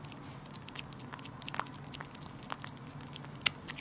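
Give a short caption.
Short-legged blue-golden kitten eating raw meat and raw egg yolk from a plate: a steady run of small, irregular smacking clicks as it chews and licks, a few of them louder.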